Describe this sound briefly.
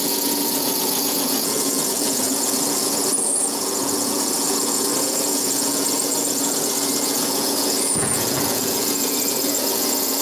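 Radio-controlled model construction machinery running: the electric drive and hydraulic pump of a model Liebherr 634 crawler loader working in soil, together with a running model conveyor, giving a steady high whine over a hum.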